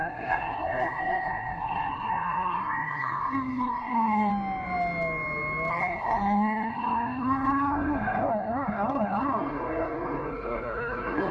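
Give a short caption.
Renault GBA fire engine's siren wailing, several rising-and-falling tones overlapping.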